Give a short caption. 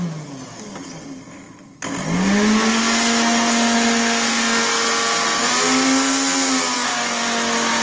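Small electric spice blender grinding shallots, garlic, tomato and chillies into a spice paste. It runs in a few short spurts early on, its whine rising as it spins up and falling as it stops.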